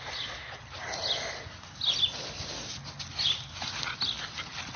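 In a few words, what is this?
puppy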